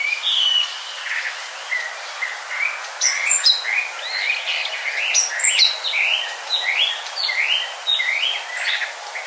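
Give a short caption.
Wild songbirds calling and chirping, several at once: quick chirps overlap with runs of short, repeated down-slurred notes, and now and then a sharp, high call stands out.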